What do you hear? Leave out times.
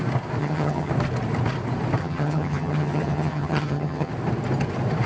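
Miniature park railway running: the open ride-on carriage rolls along the narrow track with a steady low rumble and irregular clicks of the wheels on the rails.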